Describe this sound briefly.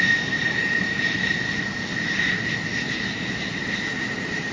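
Fighter jet engines running as the aircraft taxi. First an F-16's engine with a steady high whine.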